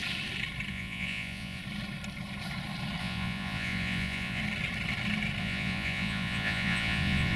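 Sulzer diesel engine of a CFR class 060-DA (LDE2100) diesel-electric locomotive running as it approaches, a low rumble growing steadily louder.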